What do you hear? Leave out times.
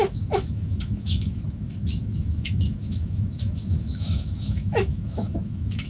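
Short, falling animal calls, about seven of them at irregular intervals, over a steady low rumble, with light clicks and clinks of spoons against metal bowls.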